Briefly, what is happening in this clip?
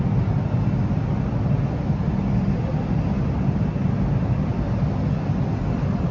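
Steady low rumble of factory-hall background noise, even throughout with no distinct knocks or voices.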